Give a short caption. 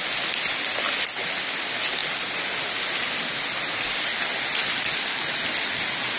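A shallow rainforest creek flowing steadily over a riffle, a continuous rush of water.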